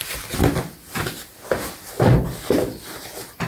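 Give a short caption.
Cotton denim jeans being handled, flipped over and laid flat on a surface. The fabric rustles.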